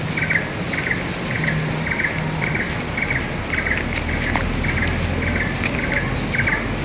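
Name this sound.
chirping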